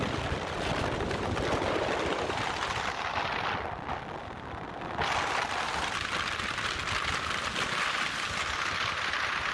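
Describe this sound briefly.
Honda Civic driving at highway speed, heard from inside the cabin: a loud, steady rush of wind, road and engine noise.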